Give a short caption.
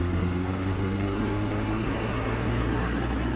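TVS Apache RR 310's single-cylinder engine running while the bike is ridden slowly. Its note holds steady.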